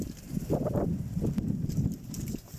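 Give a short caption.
Golf cart driving over an uneven path: a low, uneven rumble and rattle with a couple of sharp knocks from bumps.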